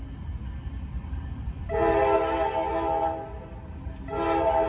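Approaching diesel freight locomotive's air horn sounding a chord of several notes twice: a blast of about a second and a half starting about two seconds in, then a longer one starting near the end, over a low rumble.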